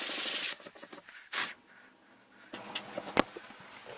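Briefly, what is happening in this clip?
Sandpaper rubbed by hand over a hardwood cutting board.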